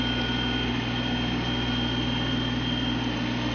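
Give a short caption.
Mahindra eMax 20S subcompact tractor's three-cylinder diesel engine running at a steady speed, with no revving up or down.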